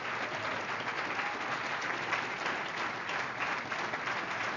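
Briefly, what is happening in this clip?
Audience applauding: many hands clapping steadily, a dense patter that holds at an even level throughout.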